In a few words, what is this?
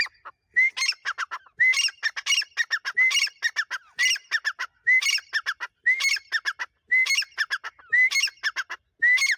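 grey francolin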